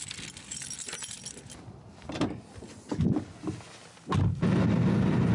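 A bunch of keys jangling at a door lock, with clicks and knocks from the lock and handle as the door is unlocked. From a little before the end, a louder, steady rushing noise takes over.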